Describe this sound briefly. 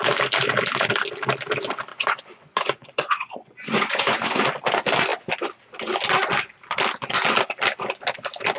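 Someone crunching and chewing potato chips, in three long spells of dense crunching with sparser crackles between them.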